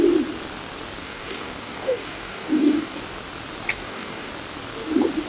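A pigeon cooing: three short, low coos about two and a half seconds apart, with a few faint clicks between them.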